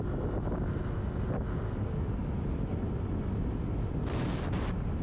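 Wind buffeting the microphone of a moving motorbike, a steady loud rumble with the bike's running engine and tyre noise underneath; the wind gusts louder for a moment about four seconds in.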